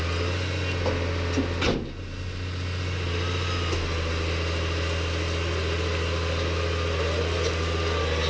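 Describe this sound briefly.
New Holland T6030 tractor's diesel engine running steadily while it tows a rock picker.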